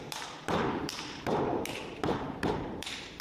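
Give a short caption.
Solo stepping.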